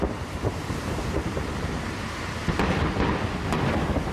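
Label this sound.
fireworks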